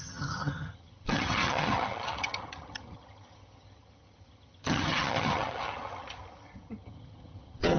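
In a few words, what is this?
rifle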